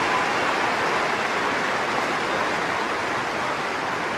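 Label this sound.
applause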